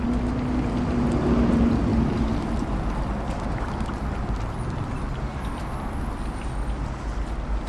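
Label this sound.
traffic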